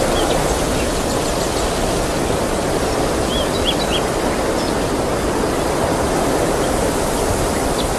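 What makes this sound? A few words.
wind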